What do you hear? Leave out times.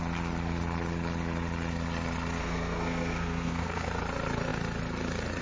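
Helicopter rotor and engine running as it comes in low to land.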